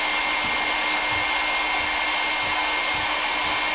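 Heat gun running steadily: an even blowing hiss with a thin high whine, heating a chainsaw crankshaft's main bearing so it will come off the shaft.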